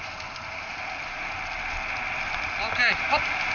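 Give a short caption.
Wheels of a husky-drawn training rig running steadily over a dirt forest trail, a constant rolling rush.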